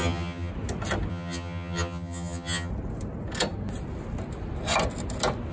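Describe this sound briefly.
Irregular sharp clicks and clinks of tools and metal fittings being handled at a car's radiator and its mounting bracket.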